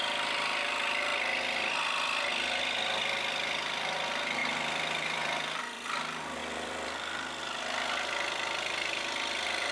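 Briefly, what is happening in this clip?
Scroll saw running and cutting through 3/4-inch wood stock with a Pegas No. 9 modified-geometry blade.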